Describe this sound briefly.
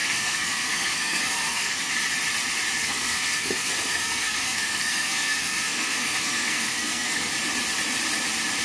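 Large vertical band sawmill running, its blade cutting through a log and planks fed by hand: a steady hiss with a high whine that does not let up.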